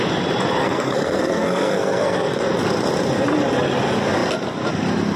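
Street traffic noise with motorcycles running and passing close by, a steady dense hum, and one sharp knock about four and a half seconds in.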